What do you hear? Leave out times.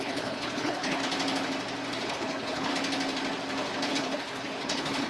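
Homemade power hammer running, its dies pounding sheet metal in a rapid, continuous stream of blows, with a steady motor hum under it, as the panel is worked through to shape it.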